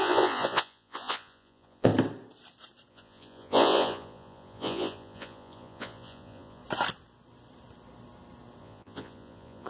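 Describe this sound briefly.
A hand-held drill runs steadily with a Dremel cutter bit inside a drilled hole in a honeycomb sandwich panel, routing the honeycomb core away sideways around the hole to make room for insert epoxy.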